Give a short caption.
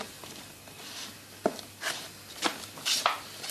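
Cardboard shipping box being opened by hand: scattered taps and scraping rustles of the cardboard and its tape as the flaps are pulled open.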